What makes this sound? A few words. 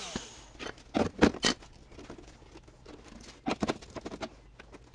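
angle grinder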